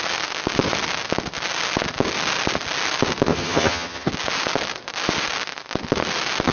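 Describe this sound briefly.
Fireworks going off.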